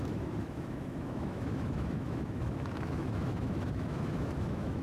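Strong wind buffeting the camera microphone: a steady low rumble of wind noise.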